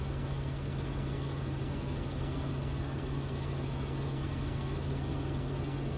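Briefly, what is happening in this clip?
Robinson R44 helicopter in cruise flight, heard from inside the cabin: a steady drone of engine and rotors, with a constant low hum under an even rushing noise.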